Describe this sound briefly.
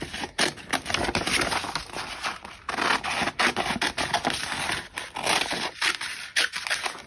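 Sheets of gel-printed collage paper rustling and crinkling as they are picked up and handled, with scissors snipping through paper, in several busy stretches broken by short pauses.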